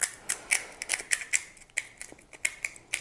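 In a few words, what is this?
fuchka shell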